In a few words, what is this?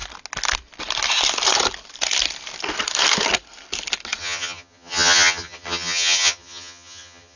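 card pack wrappers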